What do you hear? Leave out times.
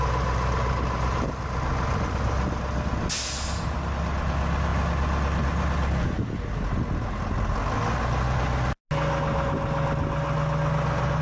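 The Ford F800 dump truck's Detroit Diesel 8.2L V8 diesel runs with a steady low drone that swells and eases a few times.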